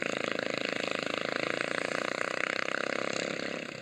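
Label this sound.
go-kart engine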